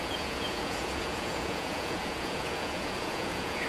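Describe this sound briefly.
Outdoor ambience: a steady rushing noise.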